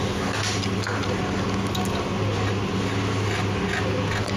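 A steady low hum, with a few faint, scattered ticks and light scratching, as of a hand graver working the surface of a shell cameo.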